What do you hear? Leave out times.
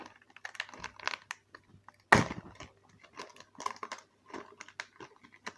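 Foil wrapper of a Pokémon card booster pack crinkling and rustling in the hands as it is opened, in irregular short crackles.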